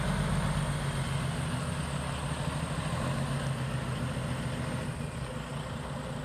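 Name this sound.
truck engine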